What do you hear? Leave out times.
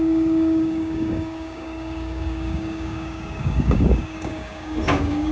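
Garbage trucks' diesel engines and hydraulics running during a dump into a rear loader.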